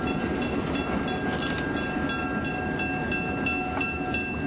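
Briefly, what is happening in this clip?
EMD GP7 diesel-electric locomotive with its two-stroke V16 engine running as it rolls slowly past close by, a loud steady drone with a faint whine over it.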